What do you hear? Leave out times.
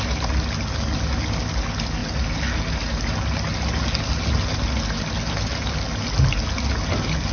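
Adobo simmering in a frying pan on a gas burner: a steady bubbling hiss.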